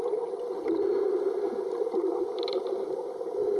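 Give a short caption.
Muffled underwater noise picked up by a submerged camera: a steady dull rush of moving water, with louder swishing surges now and then.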